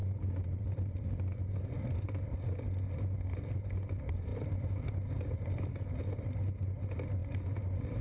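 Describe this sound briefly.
Steady loud low rumble of wind and road vibration from riding a bicycle along a paved path, picked up through a seat-post-mounted action camera. It holds even throughout, with no distinct events.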